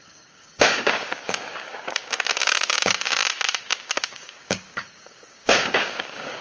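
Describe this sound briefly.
200-gram consumer firework cake (Bright Star 'Crazy Like a Fox') firing its shots.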